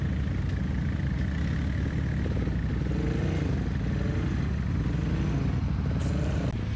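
Honda ATV engine running hard under throttle, steady and loud, while the bogged-down quad churns its mud tires in a deep mud hole.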